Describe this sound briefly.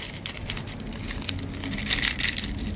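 Wooden matchsticks clicking and rattling as they are handled and bundled with rubber bands, with cardboard matchboxes rustling.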